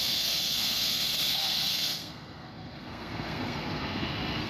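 Loud hiss of compressed air from a departing passenger train's air brakes, which cuts off abruptly about two seconds in. It gives way to the low, steady rumble of the coaches rolling slowly out along the platform.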